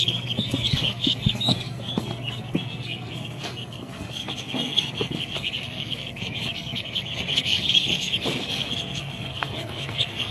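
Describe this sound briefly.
A box full of ducklings peeping continuously, a dense high-pitched chatter of many overlapping calls.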